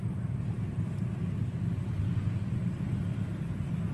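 A steady low rumble that wavers slightly in loudness, with no distinct strokes or tones.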